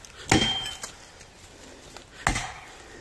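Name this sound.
axe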